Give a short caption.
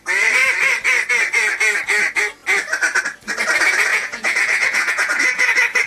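Two hand-blown duck calls sounding together in a calling routine, imitating mallard hen quacks.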